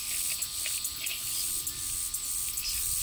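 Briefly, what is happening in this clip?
Steady high-pitched buzzing of insects in summer grass, with a few soft clicks and rustles of cloth and a container being handled.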